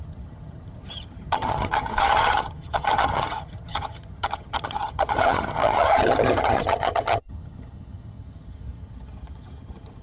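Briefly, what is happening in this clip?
Traxxas Stampede 4x4 VXL's brushless electric motor and drivetrain whining in short throttle bursts, the pitch rising and falling as the RC truck revs.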